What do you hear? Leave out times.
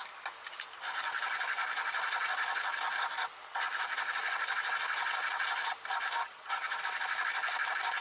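Coarse 120-grit sharpening stone on an Edge Pro Apex guide arm scrubbing back and forth along the steel edge of a Bahco Companion knife.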